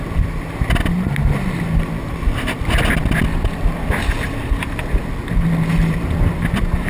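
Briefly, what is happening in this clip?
Yamaha WaveRunner personal watercraft's engine running at low speed, a steady low hum with small rises in pitch as the throttle changes, under irregular splashes of water against the hull.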